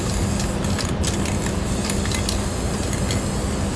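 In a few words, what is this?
spray paint can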